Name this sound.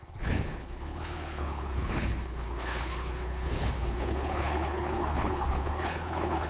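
motorcycle engine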